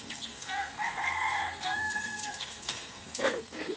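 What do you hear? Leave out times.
Domestic chickens calling, a rooster crowing and hens clucking.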